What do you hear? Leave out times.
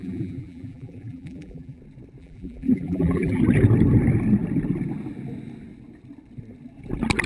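Scuba diver's exhaled bubbles rushing from the regulator past the underwater microphone.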